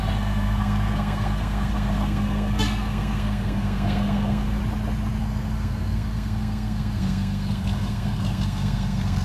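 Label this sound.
diesel engine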